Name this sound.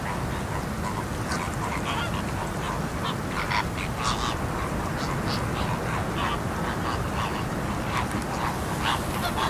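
flamingo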